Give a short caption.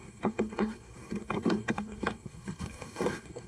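Hand tools and metal parts being worked on a scooter: scattered clicks and clatter.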